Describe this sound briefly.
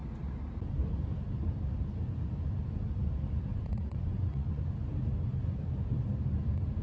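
Passenger train running, heard from inside the carriage.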